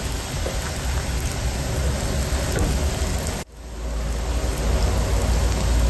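Breaded eggplant patties frying in shallow oil in a pan, a steady sizzle. A single light click about two and a half seconds in, and the sizzle drops out for a moment just past halfway.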